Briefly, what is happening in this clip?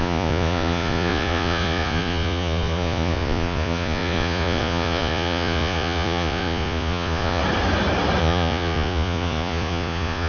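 A train approaching and running past on the track.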